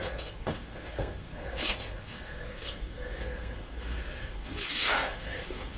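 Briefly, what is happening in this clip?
A person breathing hard from kettlebell swings: a few short, noisy exhalations.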